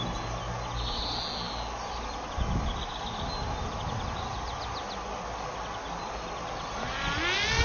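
Motor of a radio-controlled model F-22 plane. Only low wind rumble is heard at first. About six and a half seconds in, the motor's whine rises steeply in pitch as the throttle opens, then holds steady.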